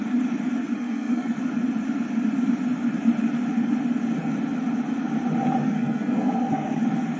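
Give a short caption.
Steady, muffled rush of river rapids around a kayak.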